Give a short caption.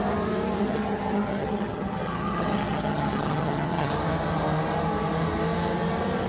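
A field of USAC midget race cars with four-cylinder engines running flat out around a quarter-mile clay oval, in a steady din of several engines whose pitches rise and fall as the cars lift and get back on the throttle.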